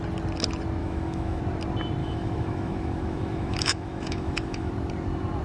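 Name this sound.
ambient noise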